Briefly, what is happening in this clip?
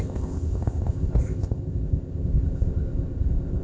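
Low, uneven throbbing rumble of a car driving through strong gusting wind, heard from inside the cabin.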